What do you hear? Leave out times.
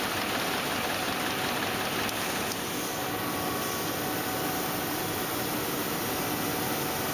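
Envelope folding and gluing machine running steadily, a constant dense mechanical noise with a few faint steady hums.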